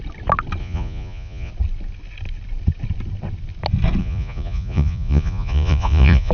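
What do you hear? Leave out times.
Underwater sound of a diver working a rock hole: water gurgling and rushing.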